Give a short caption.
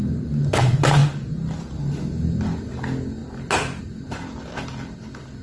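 A cardboard Lotte Koala's March biscuit box being torn open at its perforated top seal.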